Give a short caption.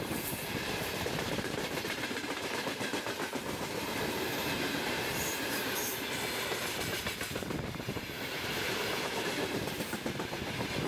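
A train running past, its wheels clattering over the rail joints in a long, steady stream of clicks over the rumble of the cars.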